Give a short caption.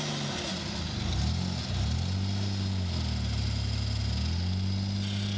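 GMC Jimmy SUV's engine revving up and falling back again and again under load as it climbs over a sand hill.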